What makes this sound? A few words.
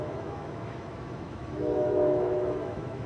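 air horn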